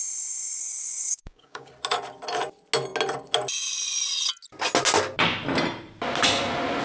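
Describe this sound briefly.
A run of steel-fabrication sounds.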